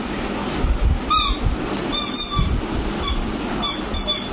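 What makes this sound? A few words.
squeaky toy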